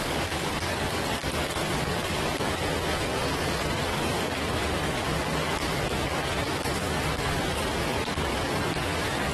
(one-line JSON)
{"title": "水上巷, 埔里鎮桃米里, Nantou County - raindrop", "date": "2016-03-24 09:23:00", "description": "In the woods, raindrop\nZoom H2n MS+XY", "latitude": "23.94", "longitude": "120.92", "altitude": "597", "timezone": "Asia/Taipei"}